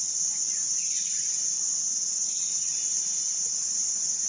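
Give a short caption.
Forest insect chorus: a loud, steady, high-pitched buzz that does not let up, with faint scattered short calls beneath it.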